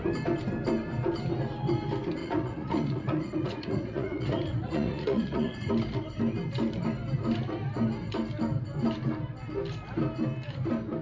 Saundatti, Saundatti Road, Celebration of Kannada language
India, Karnataka, Saundatti, march, Kannada, fanfare, Kannada is one of the twenty-two official languages of India and is the sole administrative language of the State of Karnataka. It is also one of the four classical languages of India.
Saundatti, Karnataka, India, 23 February